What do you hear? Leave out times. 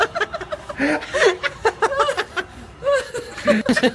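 A man laughing heartily in several bouts of rapid, pulsing laughter, with short breaks between bouts.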